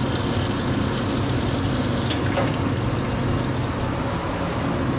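Wire EDM machine running its automatic edge-touch alignment cycle: a steady hum with an even, water-like rushing from its pumps. Two short clicks come about two seconds in.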